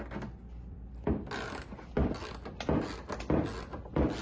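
Hand socket ratchet working a seat-belt mounting bolt loose. After about a second, the strokes come about every two-thirds of a second, each a sharp click followed by a rasp of pawl clicks.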